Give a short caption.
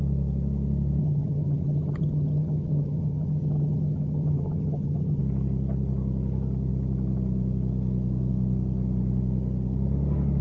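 1990 Jeep Cherokee XJ's engine running.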